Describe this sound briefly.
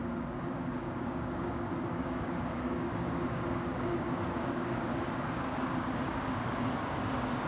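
Montreal Metro MPM-10 Azur rubber-tyred train approaching through the tunnel and pulling into the station. It grows steadily louder.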